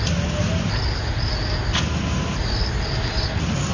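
High-pitched insect trilling that comes and goes in bursts about every second, over a steady low hum.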